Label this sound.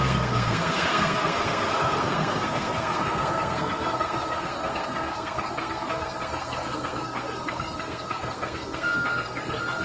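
reversing alarm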